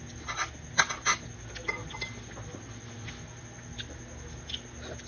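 Small clicks and clinks from eating balut: duck eggshell being cracked and peeled by hand, and a metal spoon tapping a glass bowl, with two sharper clinks just after half a second in.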